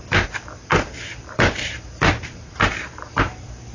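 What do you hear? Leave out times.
Colored heart-shaped naphthalene mothballs being crushed under a gloved hand.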